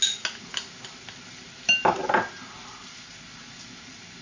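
A spoon clinking and tapping against dishes while spices are added to raw chicken for a marinade, several quick clinks, then a louder clatter and scrape about one and a half seconds in, over a faint steady hiss.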